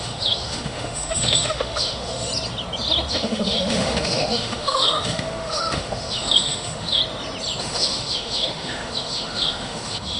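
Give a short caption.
Marans chickens, a rooster and his hens, clucking softly as they forage.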